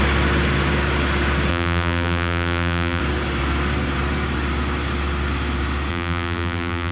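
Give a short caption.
Massey Ferguson 385 tractor's four-cylinder diesel engine running steadily as it pulls a tillage implement through dry soil. The drone fades gradually as the tractor moves away.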